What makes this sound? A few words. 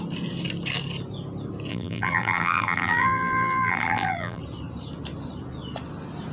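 rooster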